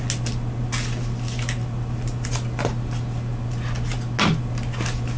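Trading cards being handled by hand: faint scattered ticks and card-on-card slides, with one sharper click about four seconds in, over a low steady hum.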